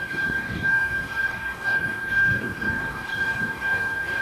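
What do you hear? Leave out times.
Level crossing warning signal sounding while the crossing is closed.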